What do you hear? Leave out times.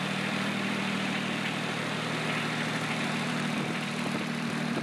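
John Deere 455 garden tractor's three-cylinder diesel engine running at a steady speed, warming up after a cold start, with a few short knocks.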